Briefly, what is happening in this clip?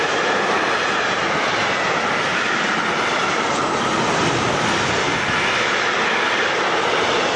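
Freight train of tank-container and container wagons passing close by on the rails.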